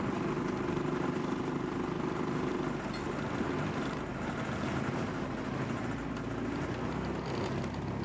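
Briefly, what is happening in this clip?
Sailboat's rebuilt inboard diesel engine running steadily under way, with noise from the camera tripod vibrating against the boat.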